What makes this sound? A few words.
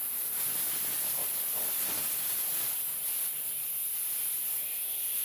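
air blow gun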